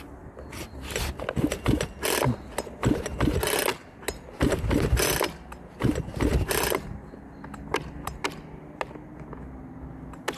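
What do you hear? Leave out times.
Irregular clicks, scrapes and rattles from hands working on a Lider 4114 chainsaw's plastic housing and recoil starter.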